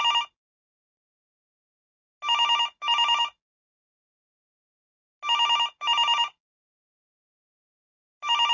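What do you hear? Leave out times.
Old telephone bell ringing in a double-ring pattern.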